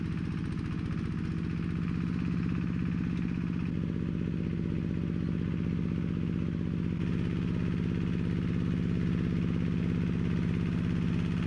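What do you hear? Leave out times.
Engine of a homemade minitractor built from a walk-behind tractor, running steadily under load as it drags cultivator tines through wet, heavy soil. The tone shifts slightly a few times.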